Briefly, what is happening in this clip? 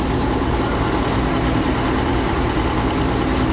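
Water well drilling rig's engine running steadily at an unchanging speed while the rig's mast is being raised upright.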